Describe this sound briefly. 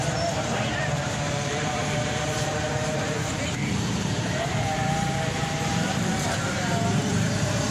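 Potato fries deep-frying in steel pots of hot oil, a steady sizzle, mixed with street traffic and people talking.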